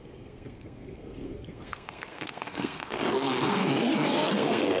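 A padded fabric rod holdall being handled on gravel. A few sharp clicks come about two seconds in, then loud, dense rustling and scraping, with its zip being worked, from about three seconds in.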